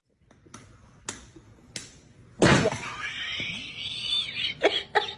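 A brief static hiss at the start, then a few soft taps. About halfway through, a sudden loud spluttering squirt of ketchup from a plastic squeeze bottle onto a face, followed near the end by short vocal sounds.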